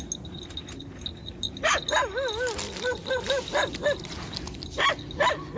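Dogs barking and yelping: a sharp bark about two seconds in opens a run of wavering, whining yelps, then three quick barks come around five seconds and one more near the end.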